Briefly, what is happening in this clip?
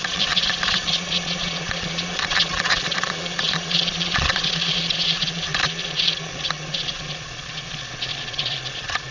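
Motorcycle engine running on the move.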